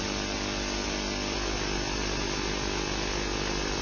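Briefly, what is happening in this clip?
Steady electrical mains hum with a constant high-pitched whine over an even hiss: the background noise of a nest-camera audio feed.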